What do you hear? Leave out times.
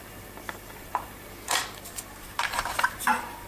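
Scattered sharp clicks and small knocks from hands and a tool working inside the plastic electrical box of an air compressor's motor, prying loose a hot-glued switch among the wiring.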